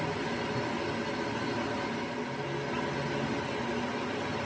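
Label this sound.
hammer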